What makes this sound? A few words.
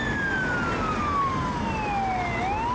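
fire engine siren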